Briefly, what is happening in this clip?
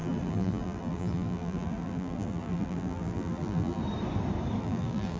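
Combino low-floor tram passing close by, its wheels rumbling on the rails and growing louder as it comes alongside.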